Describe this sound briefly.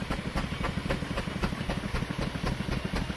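Steam traction engine running steadily under load, driving a saw bench by belt, with a rapid, even exhaust beat and a hiss of steam.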